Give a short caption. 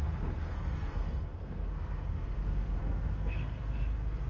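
Steady low rumble of a car's engine and tyres heard from inside the cabin while driving slowly and picking up speed.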